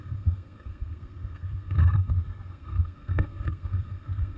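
Irregular low thumps and bumps on a stopped tandem mountain bike as the riders shift their weight and handle it, picked up through the bike-mounted camera, with one louder knock about two seconds in and a couple of small sharp clicks after it.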